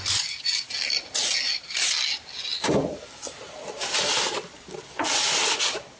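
An aerosol can of clear lacquer hissing briefly at the start. Then comes a series of short rubbing and scuffing sounds of hands handling a wooden mallet over a cardboard box, with a single knock about two and a half seconds in.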